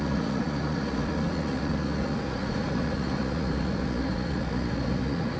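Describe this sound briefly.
Marvel 8-Mark-1 variable-speed vertical bandsaw running under power, a steady loud machine hum from its motor and blade drive. The blade-speed handwheel is being turned, and the pitch of the hum shifts a few times.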